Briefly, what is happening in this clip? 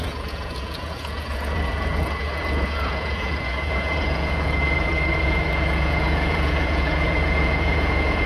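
BR Class 14 diesel-hydraulic locomotive running in slowly along the platform.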